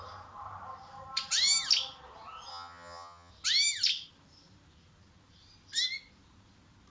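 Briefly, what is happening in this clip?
European goldfinch giving short, sharp, high-pitched call phrases.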